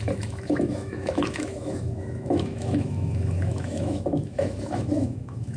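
Hot chicken corn soup sloshing in a steel pot as it is stirred with a wooden spoon, with irregular light knocks of the spoon against the pot.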